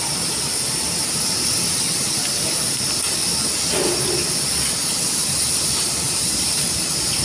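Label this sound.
generator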